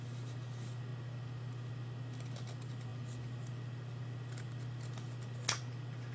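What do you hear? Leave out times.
A few sharp clicks and light ticks of small metal parts being handled as the brass eyepiece is worked out of the aluminium body of a Soviet ID-1 dosimeter pen, over a steady low hum.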